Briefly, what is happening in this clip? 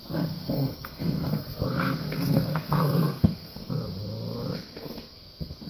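Puppies play-growling as they wrestle.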